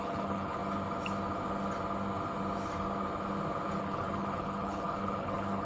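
Steady low hum of background room noise, pulsing slightly, with a few faint ticks.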